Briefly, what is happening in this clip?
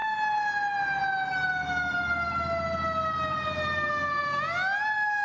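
Fire truck siren wailing.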